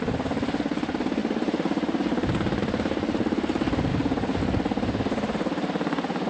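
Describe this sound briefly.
Black Hawk medevac helicopter hovering overhead: steady, loud rotor and turbine noise, with a low rumble that swells and drops away at intervals.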